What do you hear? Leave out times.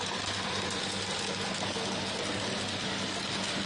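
OO-gauge model locomotives running on track, their small electric motors giving a steady hum, with light clicking of the wheels over rail joints.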